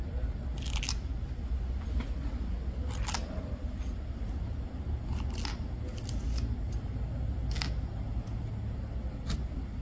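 Scattered light metal clicks, about seven of them at irregular intervals, as bolts are set and threaded by hand into a cam phaser's cover plate, over a steady low hum.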